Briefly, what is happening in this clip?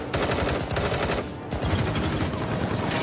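Repeated bursts of rapid automatic gunfire over the running engines of vehicles in a film car-chase sound mix.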